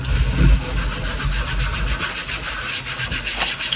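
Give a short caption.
Hands being wiped with a paper napkin.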